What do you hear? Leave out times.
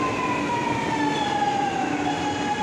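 Chennai Metro electric train running along the platform: a loud steady rumble of wheels on rail, with the motors' whine sliding down in pitch several times over it.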